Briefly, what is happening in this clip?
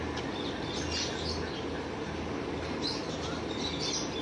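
Steady fan noise with a low hum from an evaporative air cooler, with short high bird calls breaking in several times.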